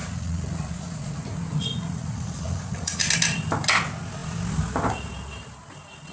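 A low steady rumble that fades after about five seconds, with a few brief scrapes and clicks as a plastic cabin fan's motor and mounting base are handled against a wall.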